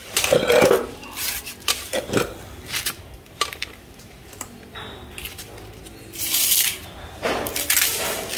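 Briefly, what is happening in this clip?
Handling noise of used metal machine parts on cardboard.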